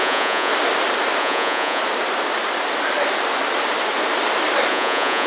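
Heavy rain pouring down on a translucent plastic roof overhead: a loud, steady, unbroken hiss.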